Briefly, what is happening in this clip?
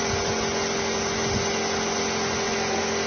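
Steady hum of a running motor, a constant drone with a fixed pitch.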